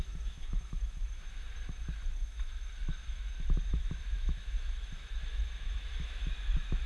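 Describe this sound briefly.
Low rumble of wind buffeting a helmet-mounted GoPro's microphone while cycling, with irregular small knocks and rattles as the bike jolts over rough alley pavement.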